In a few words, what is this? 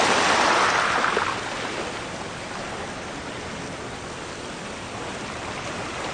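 ocean waves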